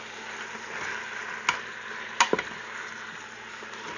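Beef cubes sizzling in a hot Instant Pot's stainless steel inner pot on sauté while being stirred with a wooden spoon, a steady hiss with two sharp clicks of the spoon against the pot in the middle.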